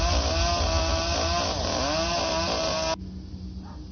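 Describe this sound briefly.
Chainsaw revving hard.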